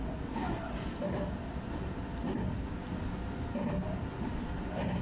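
Train running at speed, heard from inside the front car: a steady low running noise with the wheels knocking over rail joints about every 1.3 seconds.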